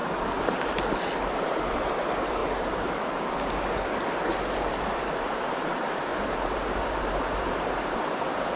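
River water flowing over a stony bed, a steady even rush, with a faint tick or two about half a second in.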